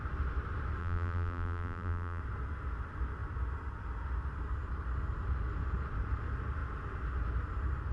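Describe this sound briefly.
Steady rush of airflow over the microphone of a camera carried by a paraglider in flight, a constant low buffeting rumble with a hiss above it.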